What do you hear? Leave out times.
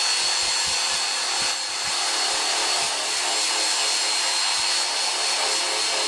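Hand-held power tool spinning a paint-stripping wheel (wheel brush) against a steel trunk lid, grinding old paint and primer off to bare metal. It gives a steady high-pitched whine over the rasp of the wheel scrubbing the panel, varying slightly as it is pressed and moved.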